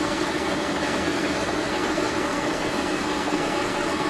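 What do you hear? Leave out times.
Metalworking machine's motor and gear drive running steadily with a whine.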